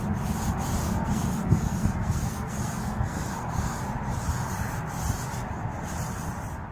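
Paint roller rolling back and forth over a wall, a rasping rub in quick repeated strokes, about two a second, fading out at the end.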